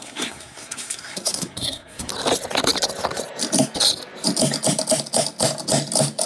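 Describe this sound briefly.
Hand ratchet clicking in quick, rapid strokes, turning the forcing screw of a puller to pull a brake drum off a rear axle.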